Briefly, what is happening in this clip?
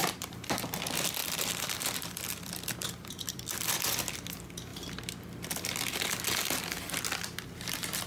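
Funko Mystery Mini blind-box packaging being torn open and crinkled by hand.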